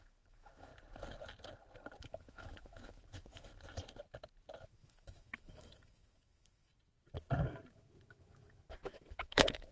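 Underwater crackling and scraping, many small clicks as a thin metal hook rod is worked against the rock inside a reef crevice. Later come two loud, short rushing sounds, a little under and a little over two seconds apart.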